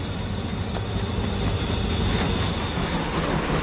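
Freight train wagons rolling along the track: a steady, continuous rumble of wheels and cars.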